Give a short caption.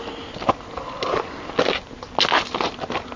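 Footsteps crunching and scuffing on a stony dirt trail littered with leaves, in an irregular walking rhythm.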